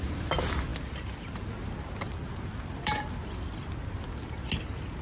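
Hatchet chopping firewood into kindling: four sharp chops into wood, unevenly spaced.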